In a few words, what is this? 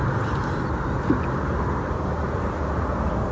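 hum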